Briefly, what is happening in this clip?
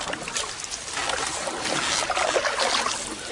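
Canoe paddle strokes in river water.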